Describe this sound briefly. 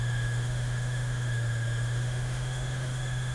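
An engine running steadily.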